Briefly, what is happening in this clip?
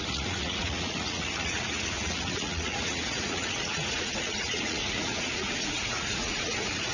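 Steady rain falling, an even hiss with no distinct drops or breaks.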